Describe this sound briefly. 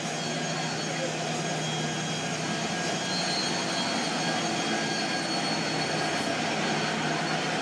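Steady rumbling drone of a steamship's machinery heard inside the ship, with a few held humming tones, slowly growing louder.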